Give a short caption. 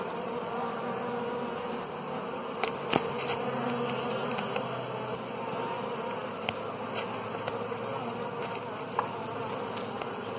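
A honeybee colony on an open brood comb buzzing steadily.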